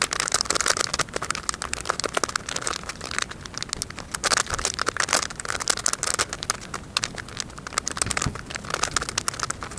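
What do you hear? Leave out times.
Plastic Megaminx puzzle being turned quickly by hand: bursts of rapid clicking and clacking as its faces rotate, with short pauses between the bursts.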